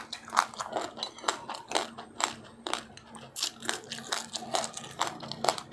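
Close-miked chewing of a crunchy food: a rapid, irregular run of sharp crunches, about four a second.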